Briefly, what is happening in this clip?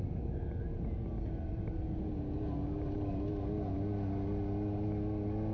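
ATV engine running under way on a trail ride.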